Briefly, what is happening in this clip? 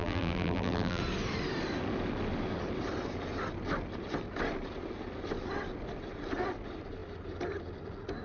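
Onboard sound of a Traxxas E-Revo 2.0 electric RC monster truck running fast over city pavement. The motor and gears whine, rising and falling in pitch as it speeds up and slows down, over tyre rumble and frequent rattling clicks.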